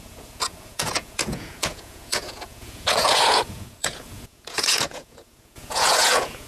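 Plastic game pieces being set down and handled on plastic hex terrain tiles: a run of sharp, light clicks, with two half-second scraping sounds, one about three seconds in and one about six seconds in.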